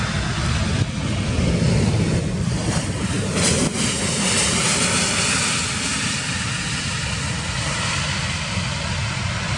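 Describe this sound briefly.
Jet engines of a Boeing 737 airliner landing.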